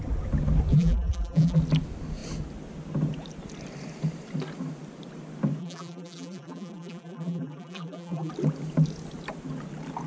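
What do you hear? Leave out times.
Canoe being paddled.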